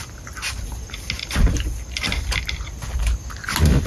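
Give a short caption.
A cat chewing and crunching food from a wooden tray in irregular bites.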